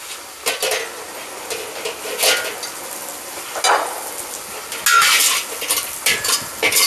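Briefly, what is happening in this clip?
Metal ladle and spatula scraping and clanking against a hand-hammered wok as stir-fried vegetables are tossed, over steady sizzling.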